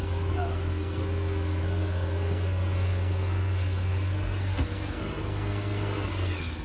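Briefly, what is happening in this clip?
Truck engine running, heard from inside the cab while driving at low speed.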